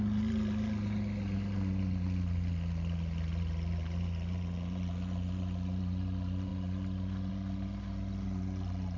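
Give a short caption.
Lamborghini Aventador SV's V12 running at low speed as the car pulls away.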